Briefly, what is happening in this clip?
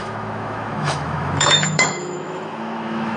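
Socket and ratchet on a steel axle nut: scattered sharp metal clinks and clicks as the socket is fitted and the wrench is worked.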